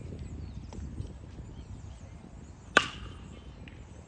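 Baseball bat striking a pitched ball in batting practice: one sharp, loud ping about three seconds in, with a brief ringing tail.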